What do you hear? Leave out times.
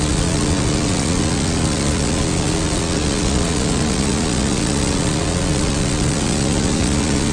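VHS tape playback noise: a steady hiss with a low mains hum made of several steady tones beneath it.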